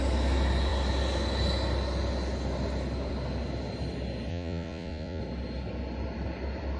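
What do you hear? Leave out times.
Class 43 HST diesel power car pulling away from the station, a steady engine rumble with a thin high whine, fading gradually as it draws off.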